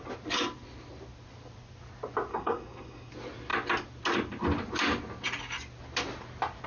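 Metal parts and hand tools clinking and knocking against a Ford 9-inch differential third member as it is taken apart. The clinks come in a scattered series of short, sharp knocks, with the loudest about five seconds in.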